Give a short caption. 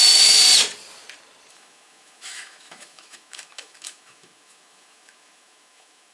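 Cordless battery drill driving a twist bit into a block of wood, its motor whining in two runs.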